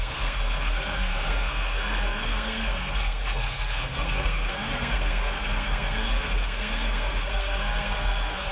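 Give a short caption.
Engine of an Alumicraft single-seat Class 10 off-road race buggy heard on board at racing pace, its pitch rising and falling again and again as the throttle is worked.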